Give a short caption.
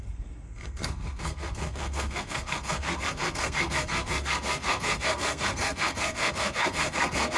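A hand saw cutting through a thin wooden stick in fast, even back-and-forth strokes.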